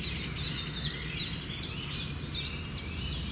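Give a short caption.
Birds chirping.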